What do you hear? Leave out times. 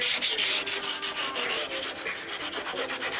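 A sanding pad is rubbed by hand over the steel door of a 1966 Ford Mustang in rapid back-and-forth strokes, with a scratchy hiss.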